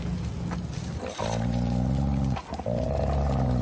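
Two long, low roars, each about a second, the first about one and a half seconds in and the second near the end, over a low rumble.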